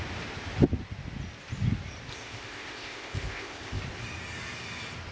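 Gusty wind rumbling on the microphone in uneven surges, the strongest about half a second in, with trees rustling.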